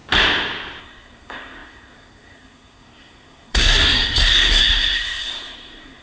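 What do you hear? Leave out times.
Loaded barbell jerked overhead.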